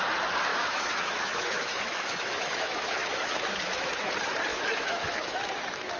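Audience applause after a punchline, loudest at the start and slowly fading.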